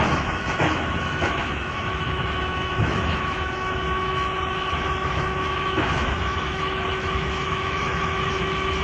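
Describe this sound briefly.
Class 2EPB electric multiple unit running.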